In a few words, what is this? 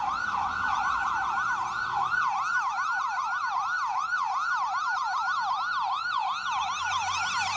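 fire engine siren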